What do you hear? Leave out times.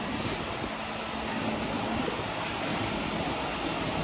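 Street traffic noise with a vehicle engine running at a steady idle close by.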